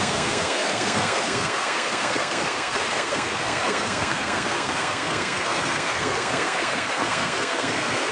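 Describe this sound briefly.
Small jungle waterfall pouring into a rocky stream pool, making a steady rush of water.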